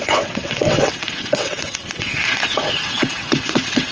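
Metal spatula scraping and tapping against an iron wok as food is stirred and fried, in irregular strokes over a light sizzle.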